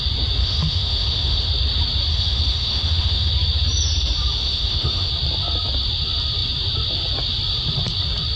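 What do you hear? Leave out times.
Steady high-pitched insect chorus in forest, over a low rumble.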